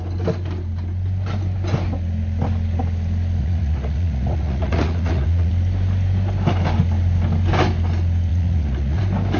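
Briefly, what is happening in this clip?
Excavator's diesel engine running steadily, with irregular knocks, clanks and scrapes of the bucket working rock and soil.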